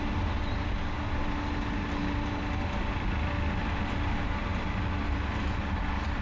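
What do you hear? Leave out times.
The Ghan's stainless-steel passenger carriages trundling past, a steady rumble of wheels on rail.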